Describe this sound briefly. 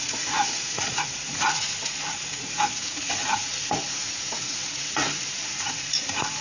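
Wooden spatula stirring and mixing a soft mashed potato and almond cutlet mixture in a nonstick frying pan, with irregular taps and scrapes against the pan over a faint steady sizzle.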